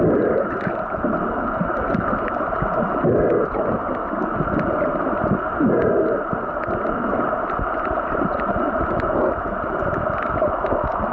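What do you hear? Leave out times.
Muffled underwater sound picked up by a waterproof compact camera's microphone while submerged.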